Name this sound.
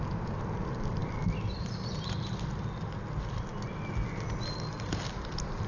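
outdoor ambience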